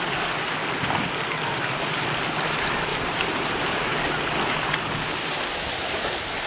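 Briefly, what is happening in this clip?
Surf and waves washing steadily.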